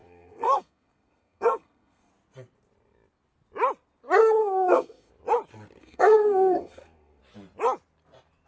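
A dog barking: short single barks, with two longer, drawn-out barks that drop in pitch about four and six seconds in.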